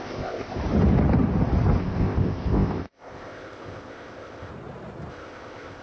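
Heavy rain and floodwater rushing down a street, growing louder and deeper from about half a second in. Halfway through it cuts off for a moment and comes back as a steadier, quieter rush of water.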